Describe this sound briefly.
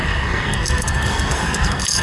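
Small metallic clicks and rattles of a fishing rod and reel being cast and worked, over a low rumble of handling noise.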